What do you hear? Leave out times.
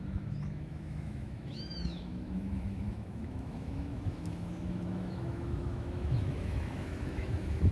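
Outdoor street ambience.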